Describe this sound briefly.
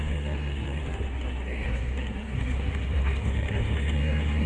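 Narrow-gauge train running on the rails.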